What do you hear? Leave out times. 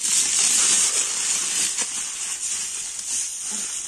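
Rustling and crinkling of a woven plastic sack and straw being handled.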